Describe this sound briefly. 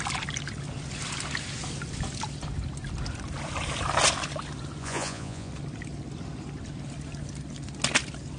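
Shallow floodwater trickling and sloshing, with scattered splashes as hands and a mesh hand net move through it to catch fish. A faint steady low hum sits underneath.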